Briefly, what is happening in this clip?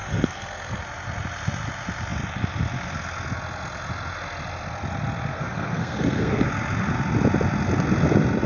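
Tractor engine running steadily while it pulls a tine cultivator through the soil.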